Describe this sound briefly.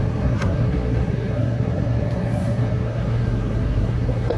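Alstom C-series electric railcar standing with its onboard equipment humming steadily.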